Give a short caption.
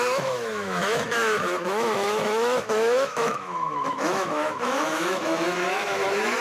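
Drift car engines revving hard, the pitch swooping up and down repeatedly as the throttle is worked, with tyre squeal from the tyres sliding sideways.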